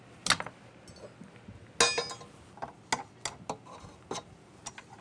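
Light metallic clicks and clinks, with one sharper, briefly ringing clink about two seconds in: a metal flat beater being fitted onto a bowl-lift stand mixer that is switched off.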